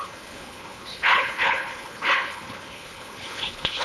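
A young squirrel-dog pup, about three and a half months old, gives three short, high-pitched barks in quick succession.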